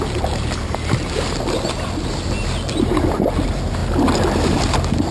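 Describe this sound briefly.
Shallow river water sloshing and splashing at the stony bank.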